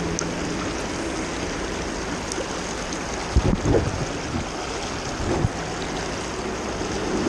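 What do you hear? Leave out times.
Creek water running steadily over riffles below a bridge.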